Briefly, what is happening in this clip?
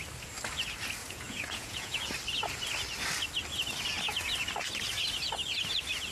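A brood of chicks peeping rapidly and without a break, with a hen's low clucks now and then.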